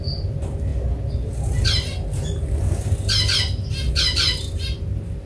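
Munias chirping in an aviary: a few short high notes at the start, then bursts of quick, rapid chirps in the middle and the second half, over a faint steady low rumble.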